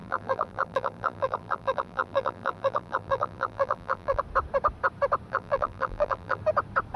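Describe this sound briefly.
Chukar partridge calling.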